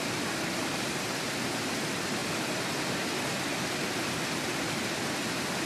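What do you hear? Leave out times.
Heavy rain and hail pouring down onto pavement, a steady, dense hiss.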